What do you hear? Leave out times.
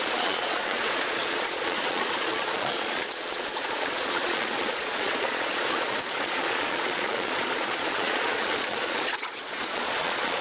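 A rocky trout stream rushing over riffles, a steady wash of running water.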